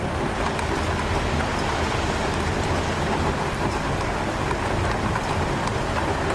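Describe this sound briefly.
Steady rain falling in an even hiss, with a low rumble of traffic underneath.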